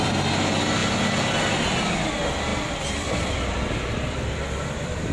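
Heavy diesel engine of a snowplough truck running close by: a loud, steady low drone.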